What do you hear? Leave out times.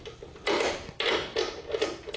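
Socket ratchet clicking in repeated runs as the nuts are brought up on the bolts joining a VW swing-axle spring plate to the axle housing.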